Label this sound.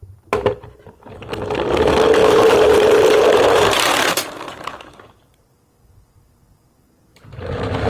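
toy truck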